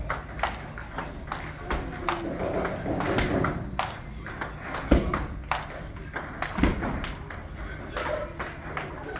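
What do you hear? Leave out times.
Celluloid-type table tennis balls clicking off paddles and the table top in a fast rally: a quick, irregular series of sharp ticks.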